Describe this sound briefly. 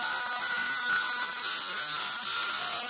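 Steady hiss of meat sizzling on a charcoal table grill.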